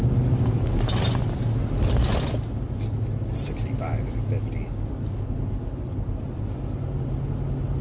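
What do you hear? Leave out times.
Steady low engine and road drone inside a moving car's cabin.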